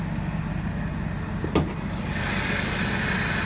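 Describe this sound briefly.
Supercharged 5.4-litre V8 of a 2000 Ford Lightning idling steadily.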